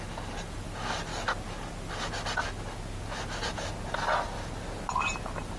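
Knife cutting bait meat on a wooden board, a series of soft irregular scrapes and taps, over a faint steady low hum.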